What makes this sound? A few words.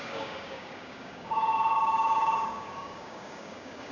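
departure bell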